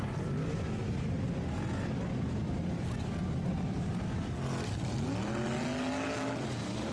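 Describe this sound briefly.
Lifted 4x4 mud truck engine revved hard in repeated rising and falling surges.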